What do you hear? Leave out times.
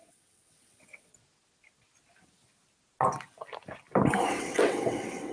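A tulip tasting glass set down with a single clack on a wooden tray.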